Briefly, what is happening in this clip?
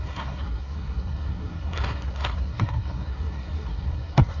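Laptop keyboard keys clicking in irregular bursts, over a steady low rumble.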